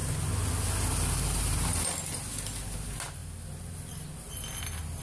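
A motor vehicle engine running, loud for about two seconds and then dropping to a quieter low drone, with a couple of light clicks.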